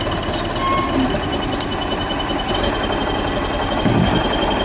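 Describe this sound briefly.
Crawler bulldozer's diesel engine working under load as it pushes brick rubble.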